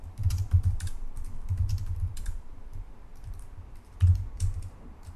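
Typing on a computer keyboard: short runs of key clicks with pauses between them, as brief terminal commands are keyed in.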